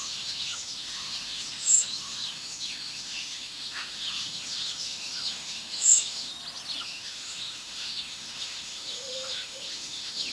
birds singing in my garden in february. I had to edit(cut out) the sound a bit to get rid of some car noises in the background. And I used a bit highpass filtering to get rid of unwanted noises.
ambient, singing, birds, ambiance, spring, bird, germany, garden, field-recording, nature